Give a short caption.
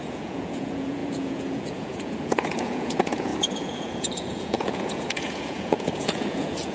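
Stadium crowd murmuring as a steady hubbub.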